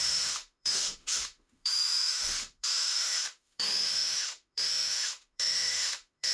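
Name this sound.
cordless drill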